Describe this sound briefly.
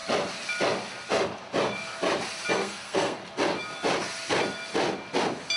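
Soo Line 1003, a 2-8-2 Mikado steam locomotive, starting a heavy freight train.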